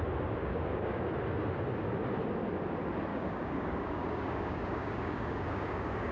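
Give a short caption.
Jet engines of a Boeing 787-9 airliner on landing approach.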